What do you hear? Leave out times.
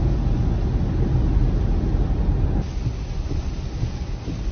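Steady low rumble inside an electric Tesla's cabin as it drives on a wet road in heavy rain: tyre noise on the wet pavement mixed with rain on the car.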